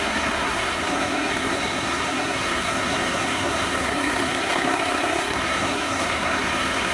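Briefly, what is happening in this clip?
Kubota B7800 tractor's three-cylinder diesel running steadily under load, driving a three-point-hitch PTO post-hole auger that bores into the ground.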